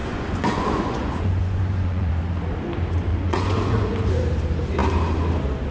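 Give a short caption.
Tennis balls being hit with rackets and bouncing on the court during play.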